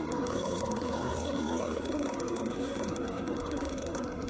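Motorboat engine running steadily, a constant hum with several held tones over a low drone.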